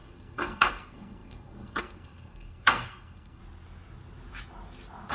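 Silicone spatula stirring thick curry gravy in a non-stick frying pan: four separate short scrapes against the pan, the last near the end.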